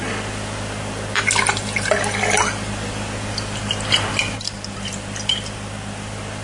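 Liquid swirling and slopping in a glass flask, with a few small glass clinks and taps about one and a half, two and a half and four and a half seconds in, over a steady low hum. The flask is being swirled to lay down a silver deposit on the glass.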